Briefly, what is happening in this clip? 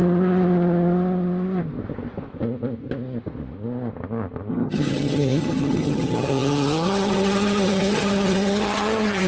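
Rally cars, Škoda Fabias among them, driven flat out on loose gravel and mud: engines revving high and dropping back again and again through gear changes as each car passes.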